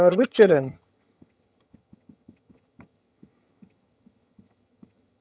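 Dry-erase marker writing on a whiteboard: about a dozen short, quiet strokes and taps at an irregular pace as letters are drawn.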